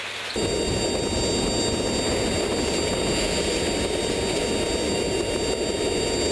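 Steady rush of wind and engine drone inside a C-130 Hercules four-engine turboprop cargo hold with the rear ramp open in flight, with several steady high tones over it. It starts abruptly about half a second in and drops to a quieter drone near the end.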